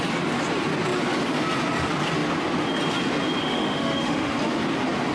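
An H0-scale model freight train running along the layout's track against the steady din of a busy exhibition hall, with a thin high squeal for about a second, starting about three seconds in.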